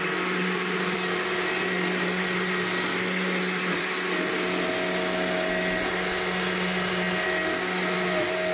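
Stihl chainsaw running at a steady, unchanging pitch as its bar tip cuts the outline that defines the wing of a small owl carving.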